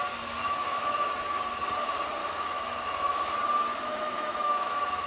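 Tineco Floor One S5 cordless wet-dry vacuum mop running in auto mode while pushed along the floor: a steady motor whine with one strong high tone that wavers slightly in pitch.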